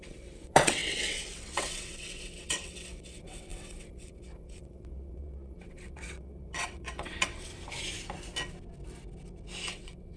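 Stainless steel bowls and plates clattering on a kitchen counter: a sharp clank about half a second in, two more knocks soon after, then scattered lighter clinks.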